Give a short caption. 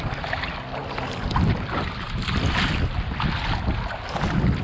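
Surfski paddling at sea: the paddle blades splash in and out of the water with each stroke over the rush of choppy water along the hull, with wind buffeting the microphone.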